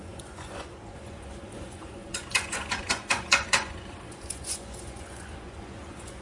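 A crisp deep-fried spinach pakora being broken apart by hand: a quick run of about ten sharp crackles from the fried gram-flour batter, about two and a half seconds in, lasting a second and a half.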